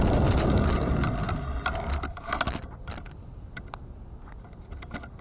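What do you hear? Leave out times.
Wind buffeting the microphone of a camera carried along on a moving ride, loud and steady.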